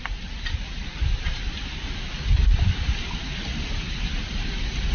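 A steady high hiss of outdoor background noise, with a few low bumps about two and a half seconds in.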